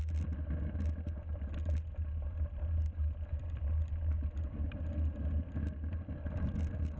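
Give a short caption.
Mountain bike rolling fast over a snow-covered forest road, heard through a bike-mounted GoPro: a heavy steady rumble of wind and vibration on the camera, tyre noise on the snow, and frequent short rattles and clicks as the bike jolts over bumps.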